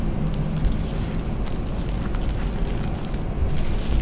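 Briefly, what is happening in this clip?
Soft yeast bread dough being mixed and kneaded by hand.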